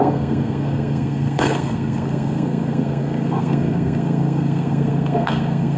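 Sharp pops from a baseball game: the loudest, about one and a half seconds in, is a pitched ball smacking into the catcher's mitt, with a smaller pop near the end. A steady low hum runs underneath.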